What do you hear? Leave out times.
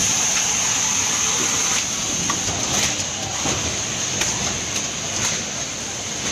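Factory roller conveyor running with cartons, rattling and clacking with scattered knocks over a low hum and a steady high-pitched hiss.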